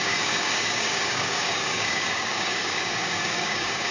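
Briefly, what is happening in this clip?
Toy live-steam engine running, with a steady steam hiss and the rapid clatter of its mechanism and of the belt-driven Lego piston engine it turns.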